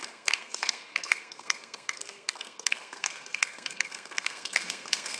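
Applause: many people clapping, with distinct individual claps standing out among them.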